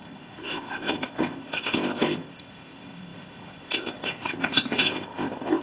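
Metal spatula stirring a wet chicken and potato curry in a metal pot, scraping and clinking against the pot in bursts, with a short lull in the middle.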